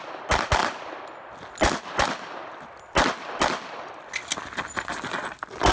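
Pistol shots fired in quick pairs during a practical shooting stage, each with a short echo trailing it. There is a pause of about two seconds partway through while the shooter moves to a new position.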